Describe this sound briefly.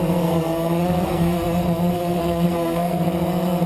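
Blade 350 QX quadcopter's four brushless motors and propellers heard from the onboard camera: a loud, steady multi-toned buzz as it hovers and flies.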